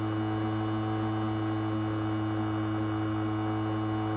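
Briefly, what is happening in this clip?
Small household ultrasonic cleaner running with coins in its water tank: a steady electric buzzing hum.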